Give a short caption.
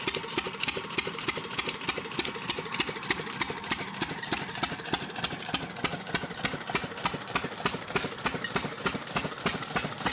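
Lister-type single-cylinder stationary diesel engine running steadily under its governor, with an even, regular exhaust beat, while belt-driving a well water pump.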